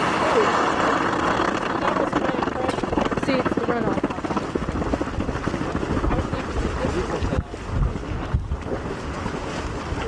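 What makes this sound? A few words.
geyser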